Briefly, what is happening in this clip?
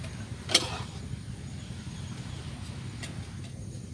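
Handling noises as a green military-style canteen is worked into its fabric cover: a few light knocks and clicks.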